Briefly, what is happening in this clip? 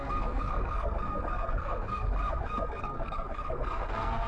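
Police car sirens sounding in a fast, steady warble throughout, over a low rumble of road and engine noise.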